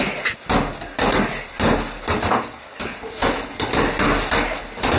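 Fists landing on a hanging heavy punching bag, struck in turn from both sides: an irregular run of about a dozen sharp slaps and thuds, two or three a second.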